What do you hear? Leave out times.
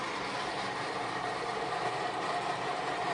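Small flat-die pellet mill running under load: a 4 HP single-phase 220 V electric motor drives the roller through an oil-filled gear reducer, pressing ground alfalfa through a 5 mm die. A steady mechanical running sound with an even hum and grinding of the roller on the die.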